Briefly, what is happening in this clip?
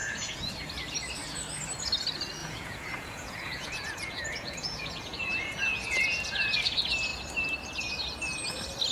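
Small songbirds twittering and chirping almost without pause, in busy runs of quick high notes mixed with a few longer held notes.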